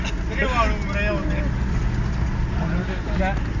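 Steady low rumble of a car's engine and tyres, heard from inside the cabin as it drives along a dirt road, with a voice singing over it in the first half and again near the end.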